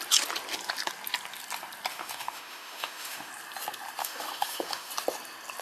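A dog and a kitten eating from bowls: quick, irregular wet lapping and chewing clicks, with a few louder clicks in the first half-second.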